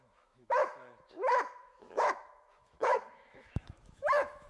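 Hunting dog barking steadily, six barks at roughly one every three-quarters of a second, at a sable it has treed in a larch overhead. A single sharp click sounds just before the fifth bark.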